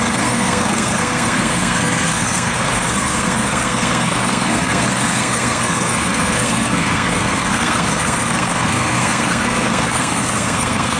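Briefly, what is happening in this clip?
Dauphin twin-turbine helicopter running on the ground with its rotor turning: a steady turbine whine with a high, constant whistle over the rotor noise, holding at idle with no change in pitch.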